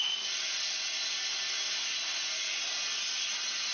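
HAAS CNC lathe running in a machining cell: a steady hiss of machining with faint steady tones, and a brief high tone right at the start.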